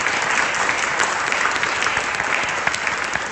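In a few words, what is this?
applause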